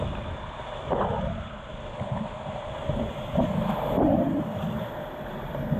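Rushing whitewater of a river in spate, heard from a kayak running the rapid, with low wind rumble on the microphone. Several splashes from paddle strokes and waves hitting the boat break through the rush, the loudest about four seconds in.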